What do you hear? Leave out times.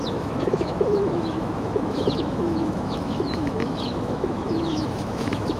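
A flock of feral rock pigeons cooing, a continuous low rolling murmur of many overlapping coos.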